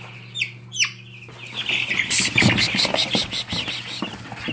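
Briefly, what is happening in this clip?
Young chicks peeping.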